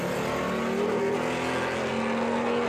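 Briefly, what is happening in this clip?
Two cars launching from a standing start in a drag race and accelerating hard away, their engine notes climbing and dropping back at each upshift.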